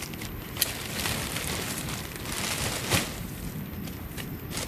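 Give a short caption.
Plastic sheeting being dragged and crinkled off a hole and dead tree branches being handled, with scattered knocks and snaps of wood.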